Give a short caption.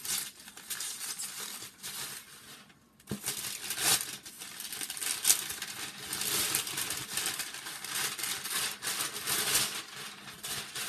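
Packaging crinkling and rustling in bursts as a mail-order comic book mystery box is unpacked by hand.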